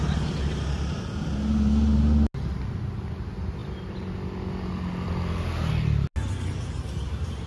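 Road traffic: motor vehicle engines running close by with a steady low hum, loudest about one and a half to two and a half seconds in. The sound drops out sharply twice, at the edit cuts.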